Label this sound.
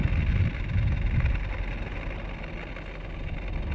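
motor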